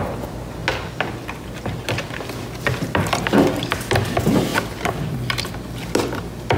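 Wooden stick stirring glue and water in a plastic tub: faint, irregular clicks and taps of the stick against the plastic.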